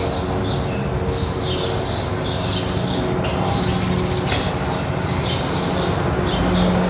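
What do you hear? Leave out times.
Small birds chirping faintly in a quick, continual run of short high chirps, over a low steady background rumble.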